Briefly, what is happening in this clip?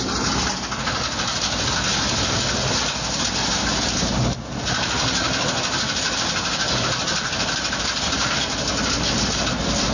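Tractor diesel engine running steadily at idle.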